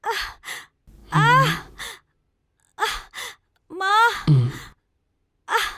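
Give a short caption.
A woman's pained gasps and sighs in short breathy bursts, mostly in pairs.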